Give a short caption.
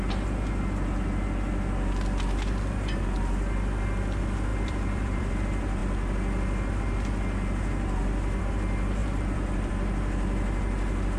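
Engine of a self-built crane wagon running steadily to drive its hydraulic timber crane as the grapple loads brush.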